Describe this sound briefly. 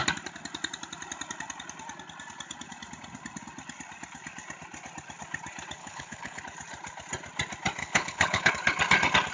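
Walk-behind two-wheel tractor's single-cylinder diesel engine running as it tills a flooded rice paddy, with a rapid, even beat of firing strokes.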